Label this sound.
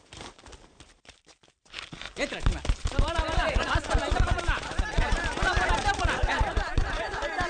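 football players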